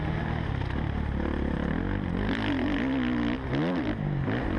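Motocross bike engine heard from on board, revving up and down as the throttle is worked through the turns. There is a sharp drop and climb in revs about two-thirds of the way in.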